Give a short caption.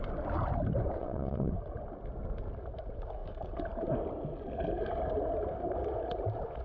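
Water sloshing and gurgling heard underwater: a muffled, low, continuous rush that swells and dips irregularly.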